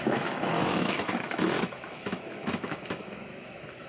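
Rustling, scraping and a few knocks from the camera being handled and moved, loudest over the first two seconds, then quieter with scattered clicks.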